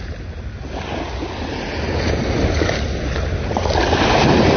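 Small sea waves washing up onto a sandy beach at the water's edge, the wash building to its loudest about four and a half seconds in, with wind on the microphone.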